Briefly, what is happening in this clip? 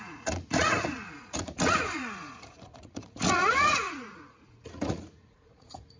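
Handheld power driver spinning bolts out of a 4L80E valve body's accumulator housing in a string of short bursts.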